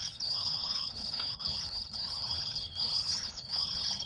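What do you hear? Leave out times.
Common swift nestlings peeping continuously and shrilly.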